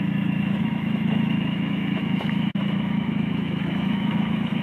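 A motorboat engine running steadily at low revs, a constant low hum, with a momentary break nearly three seconds in.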